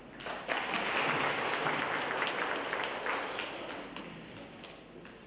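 Audience applauding. The clapping starts about half a second in and fades out toward the end.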